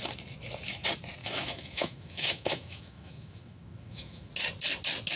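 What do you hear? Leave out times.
A brush scrubbing the rusty metal shaft of a small screwdriver.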